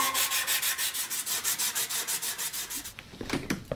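Sandpaper rubbed quickly back and forth on a wooden stick, an even run of rasping strokes several times a second that fades away. A few light knocks follow near the end.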